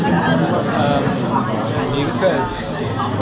Ein Bild macht durch, Der Kanal, Weisestr. - Ein Bild macht reden, Der Kanal, Weisestr. 59
Samstag Abend. Nach 24 Stunden hängt das Triptychon. Es dringt von der Wand durch das Schaufenster auf die Straße. Die Gäste kommen. Das Bild macht reden.